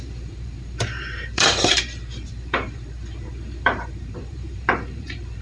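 Light metal clinks and taps on a stainless steel stockpot, roughly one a second, with a louder clatter about one and a half seconds in, over a low steady hum.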